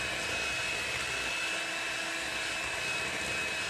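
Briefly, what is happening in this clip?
Electric hand mixer running at a steady speed, a high motor whine over the churn of its beaters whipping butter, shortening and sugar syrup into buttercream in a steel bowl.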